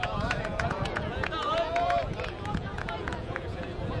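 Rugby players shouting calls to each other across the pitch, with a scatter of sharp clicks and a steady low rumble underneath.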